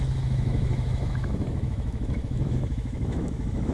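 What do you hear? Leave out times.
Single-cylinder four-stroke Honda ATV engine running under throttle while riding over loose coal-waste gravel.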